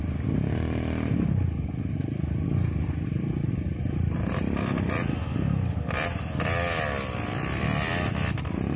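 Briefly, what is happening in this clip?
Several off-road dirt-bike engines revving unevenly, their pitch rising and falling repeatedly as the bikes are worked through a shallow river crossing, with water splashing around the wheels.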